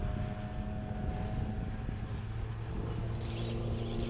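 Steady hum of a boat motor with several even tones, its pitch pattern shifting about three seconds in. Near the end there is a run of light clicks and rattles as a spinning rod is cast.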